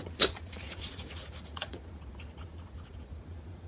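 Small paper craft pieces and a glue bottle handled on a tabletop: two sharp clicks in the first half second, then faint scattered ticks and light rustling.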